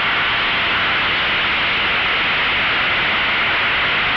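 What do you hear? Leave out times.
An RC model plane's motor and propeller running, heard from right beside the propeller.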